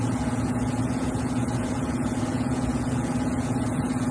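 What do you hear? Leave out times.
Steady low hum with a constant low tone and no distinct events: room background hum.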